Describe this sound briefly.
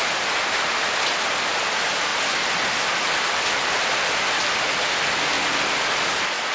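Hail mixed with heavy rain pelting stone paving slabs: a dense, steady hiss of countless small impacts.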